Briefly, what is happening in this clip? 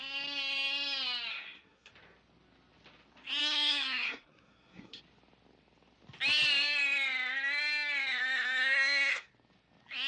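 Domestic cat yowling: five long, drawn-out, wavering calls with short pauses between them.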